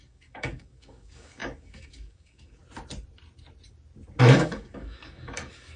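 Handling knocks and clicks as an AR-10 bolt is worked in a wooden ejector-compression jig held in a bench vise: about six irregular knocks, the loudest a heavier thud about two-thirds of the way through.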